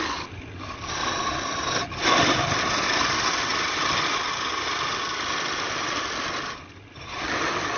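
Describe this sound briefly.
A lathe turning tool cutting the inside of a spinning bowl blank of colored pencils set in epoxy: a steady scraping hiss of shavings peeling away, with brief breaks a few times.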